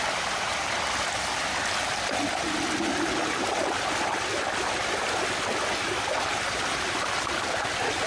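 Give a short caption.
Water rushing steadily round and down a whirlpool vortex, with scattered small splashes and ticks.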